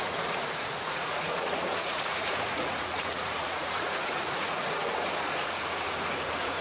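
Sea water washing against shore rocks, a steady hiss of small surf, with a few faint ticks.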